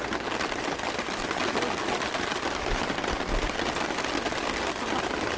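Steady rain falling, an even hiss dotted with many small drop ticks.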